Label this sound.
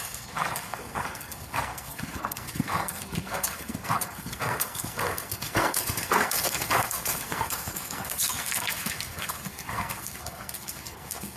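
horse hooves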